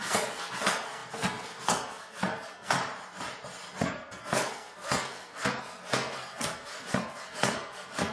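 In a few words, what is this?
shovel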